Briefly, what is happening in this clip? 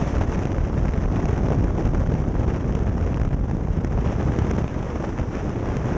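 Wind rushing over the microphone of a camera on a moving motorcycle, with road and engine noise mixed in as a steady rumble.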